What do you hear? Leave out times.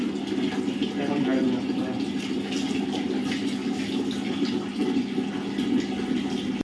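Water poured from a steel mug splashing steadily over a wet Labrador's coat and onto the tiled floor during its bath.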